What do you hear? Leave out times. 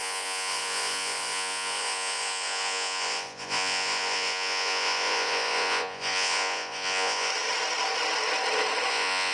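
Wood lathe spinning a spindle while a turning tool cuts into it, a steady cutting noise of wood shavings being peeled off.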